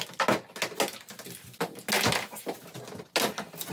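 Several sharp clicks and knocks from a wooden (OSB board) shipping crate being taken apart: its side-panel clip fasteners unlatching and the panels knocking as they are lifted off.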